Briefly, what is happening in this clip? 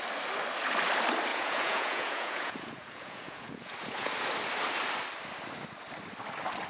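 Small Black Sea waves washing in over sand.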